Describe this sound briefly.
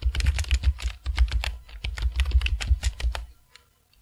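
Typing on a computer keyboard.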